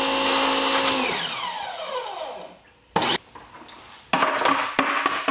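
Active VE52 electric pressure washer motor running steadily, then winding down with a falling pitch from about a second in, as it stops once the spray gun is let off. A sharp knock follows, then a loud, rough, rattling stretch near the end.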